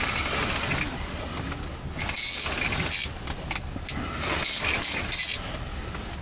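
Handling noise from the angler working the rod and gear inside the shelter: a string of short, hissy rustles and scrapes, bunched in the middle of the stretch, with one more near the end.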